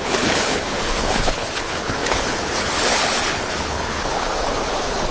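Nylon sleeping bag being stuffed by hand into its stuff sack: rustling swishes of fabric with each push, about one a second at first, softer near the end.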